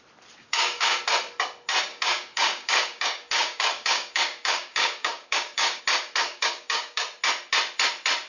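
Chipping hammer striking a freshly laid stick-weld bead on 1/8-inch steel plate in quick, even blows, about three or four a second, knocking off the flux slag. The hammering starts about half a second in and stops just before the end.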